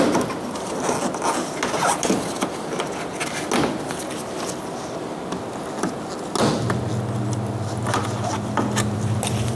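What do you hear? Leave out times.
Plastic push-type bumper retainer clips being pried out with a trim tool: a series of sharp clicks and snaps at irregular intervals, with small handling rattles in between.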